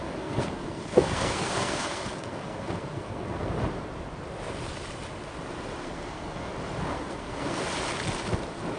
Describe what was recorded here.
Seawater impact pier, Seawater high tide time, Small pier, Zoom H2n MS+XY